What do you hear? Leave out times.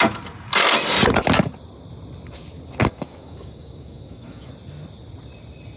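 Cordless impact driver with a 13 mm socket running in short bursts as it backs out the radiator bolts.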